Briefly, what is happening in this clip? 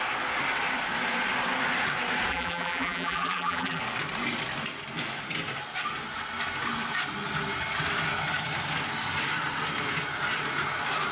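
Motorised LEGO Duplo toy train running on plastic track: a steady small-motor whir with a constant light clatter of small clicks from the plastic wheels and track.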